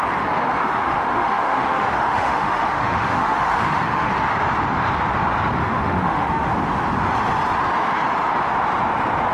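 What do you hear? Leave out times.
Steady, even mechanical noise of distant traffic and an NIR 111 Class diesel locomotive hauling ballast hopper wagons at low speed, holding level with no distinct events.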